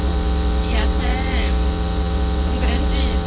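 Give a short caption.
Loud, steady electrical mains hum with its overtones, unchanging throughout. Faint, wavering bits of distant voices sit underneath.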